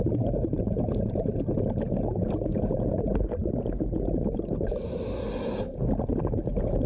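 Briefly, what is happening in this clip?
Scuba diver breathing through a regulator, heard through an underwater camera housing.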